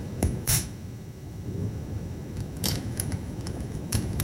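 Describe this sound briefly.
Plastic building bricks clicking as they are pressed onto each other and handled. There are several sharp clicks.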